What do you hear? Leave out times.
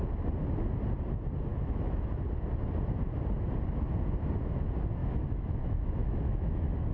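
Steady wind and road rush from a car driving at speed, easing as the car slows.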